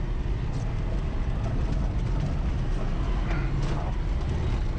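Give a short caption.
Lada Zhiguli's inline-four engine running under load, heard from inside the car over constant road rumble.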